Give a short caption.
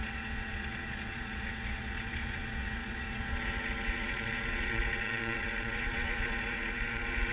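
Fantic TI sports moped's small two-stroke single running under way.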